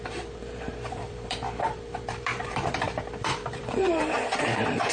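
Hard plastic parts of a BMW E90 console ashtray assembly clicking and tapping as they are pressed and worked to get a piece over its lip: a few sharp separate clicks, the loudest a little past three seconds in, over a faint steady hum. A short hummed "mm" comes near the end.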